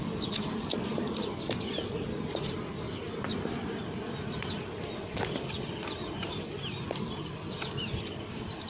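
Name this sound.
chicken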